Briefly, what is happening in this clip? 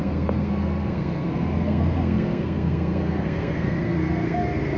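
A motor vehicle engine running with a steady low hum, its pitch shifting a little over time, with a few light clicks.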